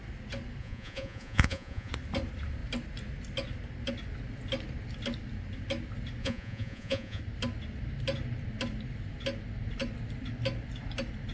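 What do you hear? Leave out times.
Pendulum wall clock ticking evenly, its escapement giving a steady run of sharp ticks.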